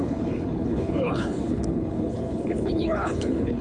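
Chairlift station drive machinery running with a steady low hum and rumble as the chairs move through the station without stopping. Brief snatches of voices sit on top.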